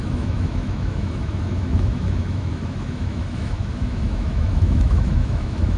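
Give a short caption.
Inside the cabin of a Hyundai HB20 1.6 automatic on the move: a steady low rumble of engine and road noise.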